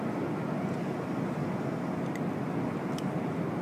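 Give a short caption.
Airliner cabin noise at cruising altitude: a steady, even rumble of engines and airflow that holds at one level throughout.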